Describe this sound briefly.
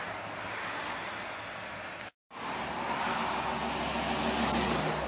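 Highway traffic.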